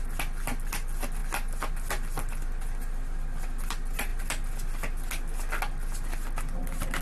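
A tarot deck being shuffled by hand, overhand style, the cards snapping against each other in sharp, irregular clicks a few times a second.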